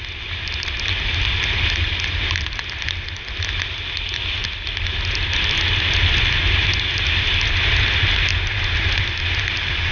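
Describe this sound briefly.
Raindrops ticking on an action camera's housing during a ride on a Yamaha T-Max maxi-scooter in heavy rain, over a steady hiss and low wind rumble.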